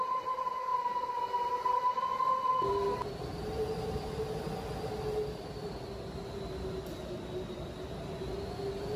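Hurricane-force wind howling through the gaps of glass doors and windows as a steady whistle. About two and a half seconds in it changes suddenly to a lower, slowly wavering howl over a rushing noise.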